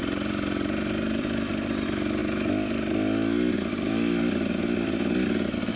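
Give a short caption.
Husqvarna dirt bike engine running as it is ridden along a narrow, rough trail, its revs rising and falling with the throttle, with a few brief dips where the throttle is rolled off.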